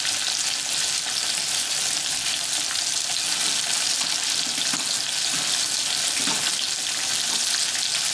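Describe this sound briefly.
Breaded pork cutlets (tonkatsu) deep-frying in a pot of hot oil: a steady sizzle.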